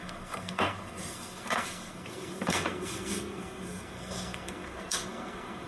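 Four short sharp clicks and knocks, spread over several seconds, as the dough hook is fitted to a Bosch kitchen stand mixer and its head is swung down over the stainless steel bowl. The mixer motor is not running; a faint steady hum sits underneath.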